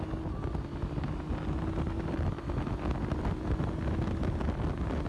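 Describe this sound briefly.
Motorcycle being ridden at speed, with heavy wind noise on the microphone over the engine.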